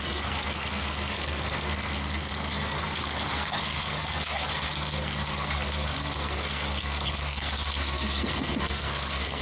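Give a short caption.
Water trickling and splashing as Muscovy ducks dabble with their bills in a shallow muddy puddle, with scattered small clicks and splashes.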